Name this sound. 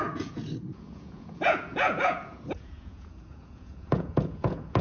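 dog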